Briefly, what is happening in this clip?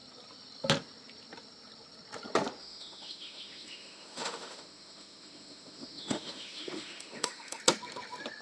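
Steady high-pitched insect drone with scattered short bird chirps, broken by a few sharp knocks and taps.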